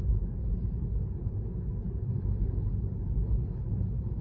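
Steady low road and tyre rumble heard inside the cabin of a Tesla electric car cruising at about 25 mph, with no engine note.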